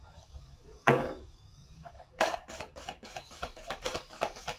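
A deck of oracle cards being shuffled by hand: a quick patter of small card clicks, with two louder knocks, one about a second in and one about halfway through.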